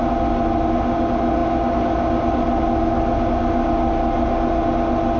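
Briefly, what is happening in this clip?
Steady hum of a boom truck's hydraulic-powered air conditioner, heard inside the truck's cab.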